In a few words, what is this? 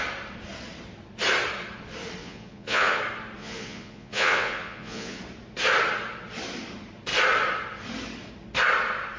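breathing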